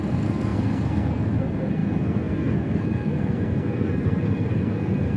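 Open-sided tourist tram in motion: a steady low rumble of its engine and running noise heard from the passenger carriage.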